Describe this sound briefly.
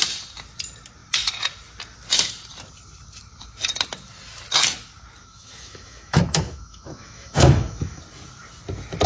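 Hand pop-rivet gun being worked to set blind rivets: irregular sharp clicks and clacks as the handles are squeezed, with snaps as the mandrels break off, among knocks from handling tool and parts.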